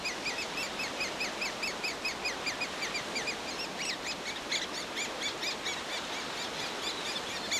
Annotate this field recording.
Lesser-spotted woodpeckers nest. Young chicks in Silver birch nest. Crows. Sea background. Rode NT4